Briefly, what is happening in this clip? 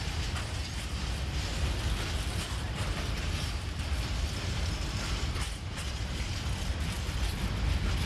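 Freight train of covered hopper wagons rolling past close by: a steady loud rumble with metallic rattling and clatter of the wheels over rail joints.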